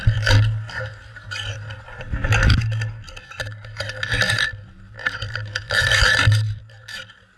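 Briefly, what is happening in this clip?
Muffled, irregular knocking, clicking and scraping from a GoPro action camera sealed in its waterproof housing on an underwater cod jigger, as the jig is jerked through the water, over a steady low hum.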